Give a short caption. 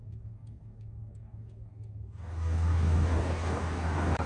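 A low steady engine hum with faint, evenly spaced ticking.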